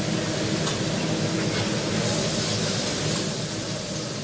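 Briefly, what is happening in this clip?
Chicken and vegetables sizzling on a hot teppanyaki flat-top griddle, over a steady hum, with a few clicks of a metal spatula against the steel.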